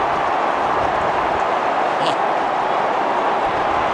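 Large stadium crowd cheering, a dense and steady wall of noise, celebrating the goal that seals the premiership.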